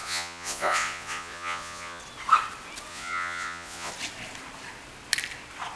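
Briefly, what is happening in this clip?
Two dogs at rough play, heard faintly: a few short yips and whines among scattered clicks and knocks.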